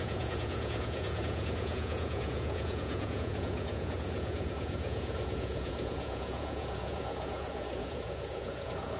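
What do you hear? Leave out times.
Electrolux 15 kg top-load washing machine running, its motor humming steadily as the load of clothes turns in the tub.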